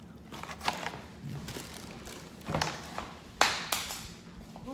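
Handling noises: a few sharp taps and clacks, the loudest about three and a half seconds in, as a clear plastic takeout container is set down and a person gets up from a sofa.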